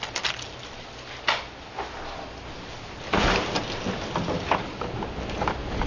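Crinkling plastic parts bag and small handling clicks, then a truck door unlatched and swung open about three seconds in, followed by a few light knocks.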